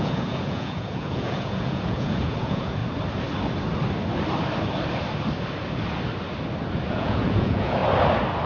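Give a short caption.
Jet airliner passing on landing approach.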